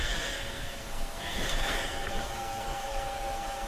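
Two short breaths blown out through the nose close to the microphone, about a second and a half apart, over a faint steady electrical hum.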